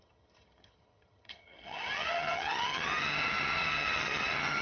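Corded electric drill starting up after a quiet second and a half, its motor whine rising in pitch and then running steady as the 11/32-inch bit cuts through a thin base plate.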